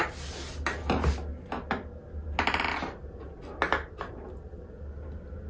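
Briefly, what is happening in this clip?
Kittens at play on a hard tile floor: scattered light clicks and clatters.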